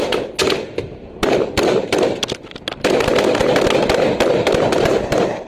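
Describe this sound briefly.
Heavy, rapid gunfire from armed guards' firearms on a ship's deck, starting all at once with shots coming thick and fast. There are short breaks.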